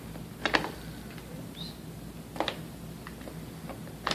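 Light handling clicks and knocks from a plastic anatomical leg model being turned in the hands: three short sharp ones, the loudest about a second in, one halfway and one near the end, over a steady low room hum.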